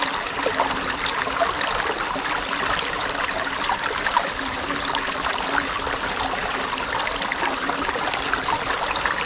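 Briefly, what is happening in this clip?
Forest stream flowing, a steady, even rush of running water with no pauses or sudden sounds.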